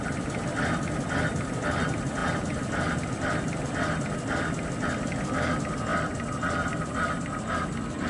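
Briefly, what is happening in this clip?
XY-GU-20A box-drawing facial tissue folding machine running at speed.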